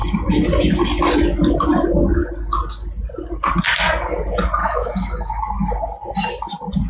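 Clicks and small handling noises from a computer mouse and keyboard while a 3D model is being sculpted, with a few sharper clicks about three and four seconds in, over a low steady hum.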